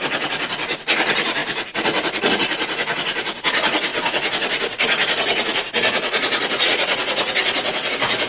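Steady hiss of static with a fast, fine flutter, broken by brief dropouts every second or so.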